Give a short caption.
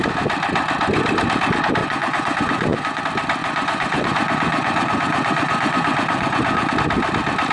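Single-cylinder diesel engine of a Kubota ZT155 walking tractor running steadily with a fast chugging beat as it hauls a loaded rice trailer through deep mud.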